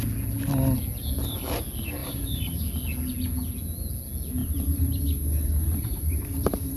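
Rural outdoor ambience: faint bird chirps in the first couple of seconds over a steady low rumble, with a few sharp rustles of bamboo leaves brushing close near the end.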